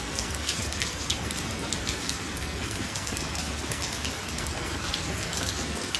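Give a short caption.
Steady rain falling on a wet concrete patio and its puddles: an even hiss dotted with frequent sharp ticks of individual drops.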